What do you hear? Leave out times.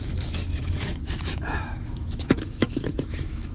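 Gloved hands handling a magnet-fishing magnet and the rusty scrap stuck to it: a few sharp metal clinks.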